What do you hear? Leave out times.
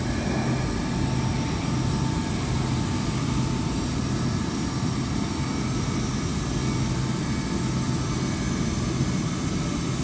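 The four turbofan engines of a US Air Force C-17 Globemaster III running at taxi power as the aircraft rolls across the apron: a loud, steady deep engine noise with a thin high whine over it.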